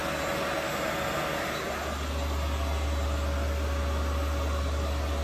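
A small electric motor running with a steady whine over a rush of air, switched off near the end and winding down in pitch.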